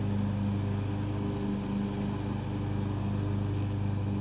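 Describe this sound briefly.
John Deere X540 riding mower's V-twin engine running steadily while mowing, a constant even hum with its cutting deck engaged.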